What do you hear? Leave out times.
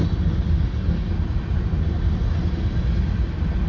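Freight train tank cars rolling steadily past at close range: a constant low rumble with the wheels clicking over the rails.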